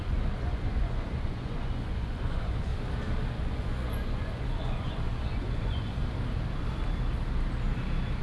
沙崙路, 新北市淡水區大庄里 - Sitting in the street
Sitting in the street, Traffic Sound